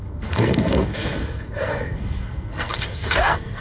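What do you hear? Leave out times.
Quick, sharp gasps and breaths of people in a struggle, a few short ones spread through.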